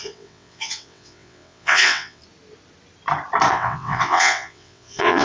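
A series of sharp clinks and knocks of kitchen utensils: a teaspoon tapping against the blender jar as salt is added, and the small salt jar set down on the worktop. There is a cluster of knocks in the middle and the loudest clinks about two seconds in and near the end.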